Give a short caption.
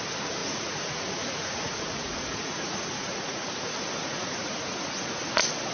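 A shallow stream rushing steadily over rocks.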